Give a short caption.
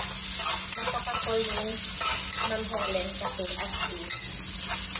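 Garlic and onions sizzling in hot oil in a honeycomb-textured steel wok, with a metal spatula stirring and scraping against the pan in frequent sharp clicks.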